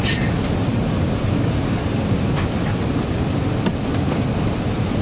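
Steady low roar inside the passenger cabin of an Airbus A380 on approach: engine and airflow noise. A few faint clicks ride on it, with one sharp click just before four seconds in.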